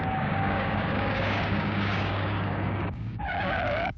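A car driving fast with a steady rush of engine and road noise, then a wavering tyre screech near the end as it brakes hard to a stop.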